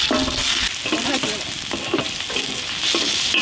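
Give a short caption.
Garlic cloves and chicken wings sizzling in hot oil on a large iron pan over a wood fire, the garlic being fried until fragrant.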